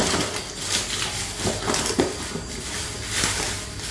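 A small cardboard box being opened by hand: flaps pushed back and white packing wrap rustled and pulled out, with a few light knocks of cardboard.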